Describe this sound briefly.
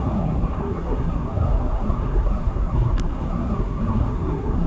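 Car engine and road noise heard from inside the moving car's cabin, a steady low rumble, with a faint click or two.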